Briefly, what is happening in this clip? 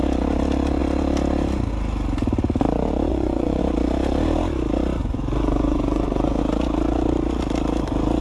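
Dirt bike engine heard up close from the rider's own bike, running at low speed with the revs rising and falling again and again as the throttle is worked.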